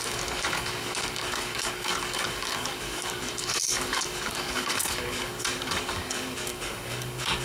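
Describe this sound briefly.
Irregular clicks and taps of plastic laptop casing parts and a small screwdriver being handled while the laptop is taken apart, with several clusters of quick sharp clicks.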